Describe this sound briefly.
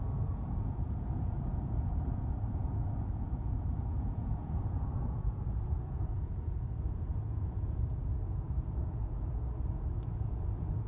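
Steady road and engine rumble inside a moving car's cabin.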